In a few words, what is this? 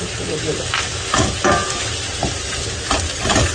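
frying pan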